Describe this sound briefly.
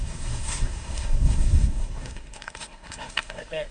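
Hunting hounds let out of a truck's aluminium dog box.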